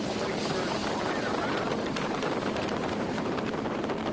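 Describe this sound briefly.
Motorboat engine running steadily underway, a constant drone with one held pitch, mixed with wind buffeting the microphone.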